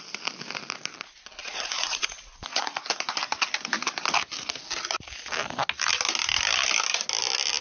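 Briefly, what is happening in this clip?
A pencil point scratching and scraping as it is drawn across hard surfaces, heard close up. The sound breaks off abruptly a few times.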